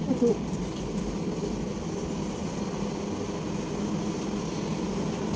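A steady low background hum.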